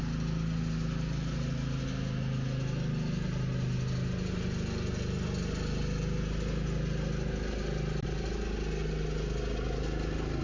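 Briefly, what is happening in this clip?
Cub Cadet CC30H riding lawn mower's engine running steadily while mowing.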